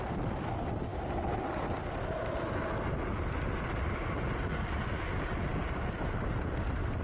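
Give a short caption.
Wind buffeting the microphone of an action camera on a drift trike during a fast downhill run, mixed with road noise from the trike's wheels on wet asphalt. The sound stays steady and loud without a break.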